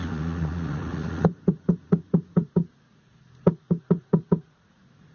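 Plastic bottle of foot lotion shaken hard in the hand, giving two runs of quick knocks, about five or six a second, with a short pause between them.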